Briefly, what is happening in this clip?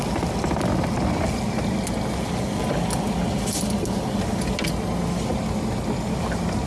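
Boat motor running steadily under way, with water rushing past the hull.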